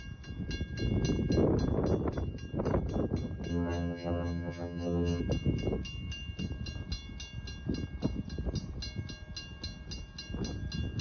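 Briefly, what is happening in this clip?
WCH first-generation mechanical crossing bell ringing with rapid, even strokes while the crossing is activated and the gates are down.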